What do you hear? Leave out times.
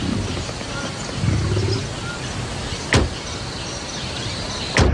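Television static hissing steadily.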